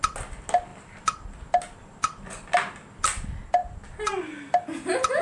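Clock-style tick-tock from the challenge timer, two ticks a second alternating between a lower and a higher tick. A single louder knock of cosmetics being handled comes about three seconds in.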